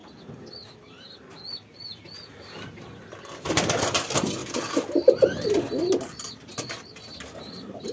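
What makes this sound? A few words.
pigeon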